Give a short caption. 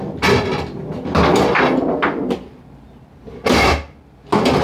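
Wooden foosball table in play.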